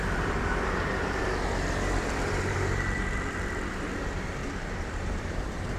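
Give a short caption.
Road traffic on a city street: a steady wash of engine and tyre noise, with vehicles swelling past now and then.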